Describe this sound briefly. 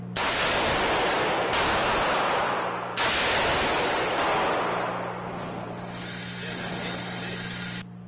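A .300 Blackout AR pistol with a 10.5-inch barrel fired in single shots, about seven in all.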